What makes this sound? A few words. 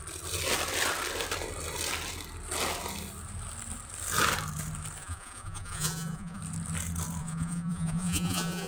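foil balloon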